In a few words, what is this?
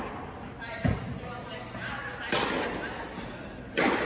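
tennis ball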